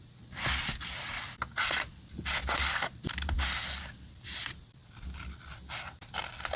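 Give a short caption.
Close-miked paper-craft sounds: paper and die-cut stickers being handled, slid and rustled in irregular short bursts, with scissors cutting card.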